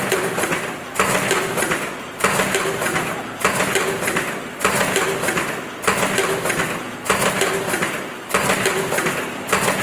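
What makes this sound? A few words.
mask machine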